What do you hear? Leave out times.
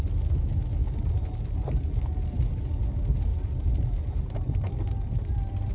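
Steady low road and engine rumble inside a vehicle's cabin as it drives on a wet road, with scattered light ticks of rain on the windshield.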